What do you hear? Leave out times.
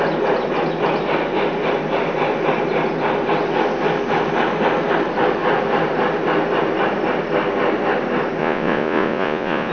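Steam locomotive running, with a rapid, even beat that stays steady throughout.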